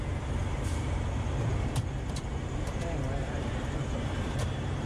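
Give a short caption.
A heavy truck's diesel engine idling steadily.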